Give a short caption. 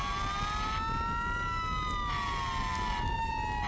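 Several emergency-vehicle sirens wailing together, each rising and falling in pitch, with four bursts of a harsher pulsing sound among them, over a steady low rumble.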